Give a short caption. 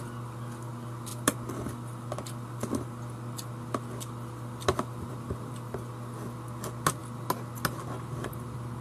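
Eating sounds: a spoon clicking and scraping on a plate of rice.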